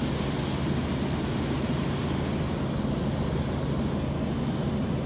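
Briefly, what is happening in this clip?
Helicopter in flight: a steady drone of engine and rotors with a constant low hum.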